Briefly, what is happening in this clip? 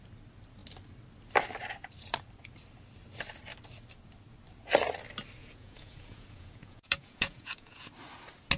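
A flat metal tool scraping and prying at wet, gritty soil and rock, with short clicks, scrapes and crumbling grit.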